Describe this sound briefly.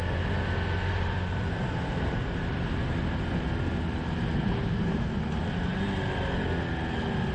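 Motorcycle engine running under way with road and wind noise, its pitch rising and falling through the gears.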